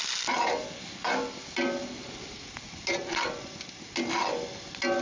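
Pheasant breast pieces sizzling in oil in a cast iron skillet, loud at first and then quieter from about half a second in. Over the quieter sizzle, metal tongs clink sharply against the skillet about eight times as the browning pieces are turned and moved, each clink ringing briefly.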